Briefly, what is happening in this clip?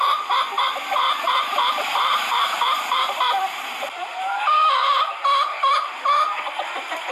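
Chickens clucking and cackling.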